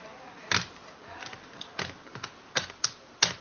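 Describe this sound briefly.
Irregular small clicks and taps of fingers handling the internal parts of an open MacBook laptop.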